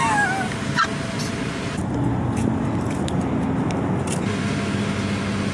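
A short, loud sliding vocal call at the very start, then a steady low hum of an idling vehicle with a few faint knocks.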